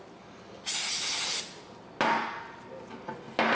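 A short hiss of aerosol carburetor cleaner sprayed onto a shop towel about a second in, then two scrubbing strokes of the towel over the sealing surface of a metal timing cover.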